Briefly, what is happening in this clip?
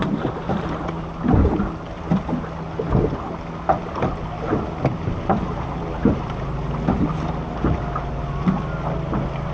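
Electric trolling motor on a bass boat running with a steady low hum, overlaid by scattered irregular knocks and clicks from handling and movement on the deck.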